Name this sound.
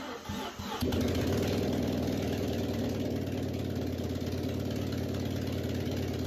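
car engine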